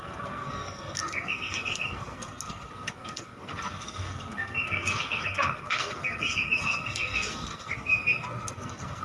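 Budgerigars chirping and chattering in short, choppy phrases while feeding, with a few sharp clicks of beaks pecking at seed.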